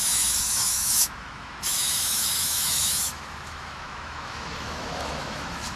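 Aerosol spray paint can hissing as it sprays, in two bursts of about a second and a half each with a short break between, then stopping about halfway through, leaving a fainter steady background noise.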